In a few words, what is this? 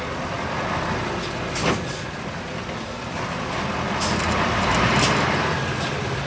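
bus engine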